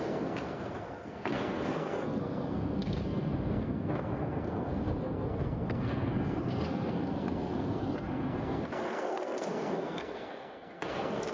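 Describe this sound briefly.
Skateboard wheels rolling hard on concrete, broken by the clacks and slaps of the board popping and landing, loud and close on the microphone. The character shifts abruptly a few times.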